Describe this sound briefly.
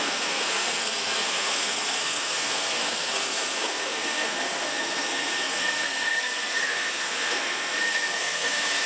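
Steady, loud hiss of quench water spraying onto a red-hot steel shaft under an induction coil, with steam coming off.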